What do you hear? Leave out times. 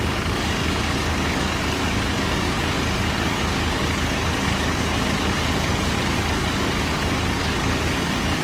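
A steady, even engine drone with a faint high whine over it.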